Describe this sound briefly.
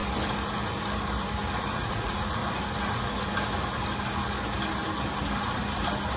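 Stand mixer running steadily with a constant hum, its paddle beating hot, freshly cooked pâte à choux dough to cool it down.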